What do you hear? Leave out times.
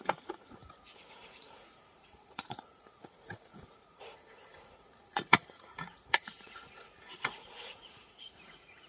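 Metal camping pots, lids and a kettle clinking and knocking in scattered short strikes as they are nested together and packed into a fabric stuff sack, over a steady high chirring of insects.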